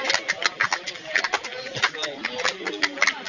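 Voices calling and shouting on a football pitch during play, over a run of many sharp, irregular clicks.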